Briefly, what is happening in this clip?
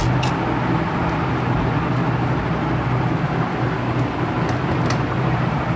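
A steady low hum with scattered small clicks and taps of a hand screwdriver fitting screws into a laptop's bottom cover.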